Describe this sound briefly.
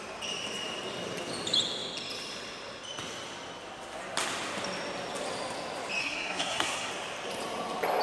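Badminton rally on an indoor court: sharp racket strikes on the shuttlecock and short squeaks of sports shoes on the court floor, echoing in a large hall.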